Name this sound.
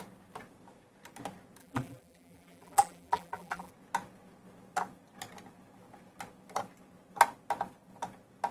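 model parts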